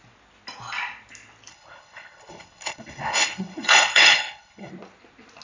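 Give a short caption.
Metal fork and knife scraping and clinking on a ceramic plate as rice is scooped up and eaten.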